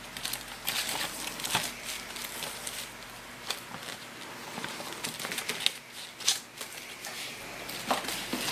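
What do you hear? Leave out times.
Paper and packing being handled as a folded user's manual is unfolded: rustling and crinkling with scattered sharp clicks.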